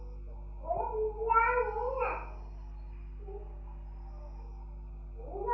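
Two high-pitched wavering voice-like calls: one about half a second in, lasting under two seconds, and another starting just before the end. A steady low hum runs underneath.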